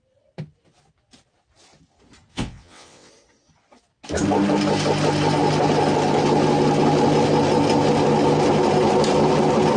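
A few light clicks and knocks, then about four seconds in a metal lathe switches on and runs steadily, its chuck spinning the worm gear that is about to be bored out with a drill.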